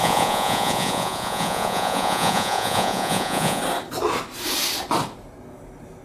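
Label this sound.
noise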